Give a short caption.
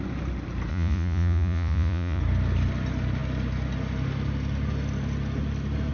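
New Holland TT55 tractor's diesel engine running steadily under load while mowing, with the mower's cutting noise, growing louder as it approaches.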